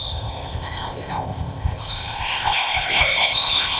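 Indoor volleyball rally: the ball is struck with sharp smacks a couple of times, and sneakers squeak on the hardwood gym floor near the end, over a chattering crowd in the bleachers.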